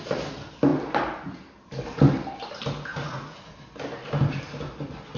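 Clear plastic tube bird feeder being scrubbed in a plastic washing-up bowl of water with a long cleaning brush and a scouring pad. Water sloshes and splashes in irregular scrubbing strokes.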